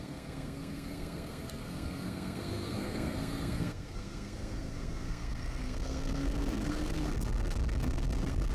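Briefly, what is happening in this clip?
Honda CBR150R's single-cylinder engine pulling up through the gears.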